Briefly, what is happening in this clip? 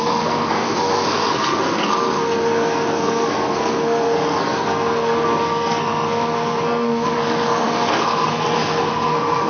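Hitachi Zaxis 210F amphibious excavator's diesel engine running steadily under work, with a constant droning tone and a few light knocks.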